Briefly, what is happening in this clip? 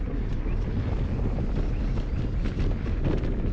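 Wind buffeting an action camera's microphone while a Merida Big Trail 500 hardtail mountain bike rolls down a dirt trail, with steady tyre noise and frequent clicks and rattles from the bike over bumps.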